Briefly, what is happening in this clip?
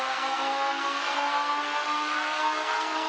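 Lamborghini Gallardo LP560-4's V10 on its stock exhaust, making a full-throttle pull on an all-wheel-drive chassis dyno.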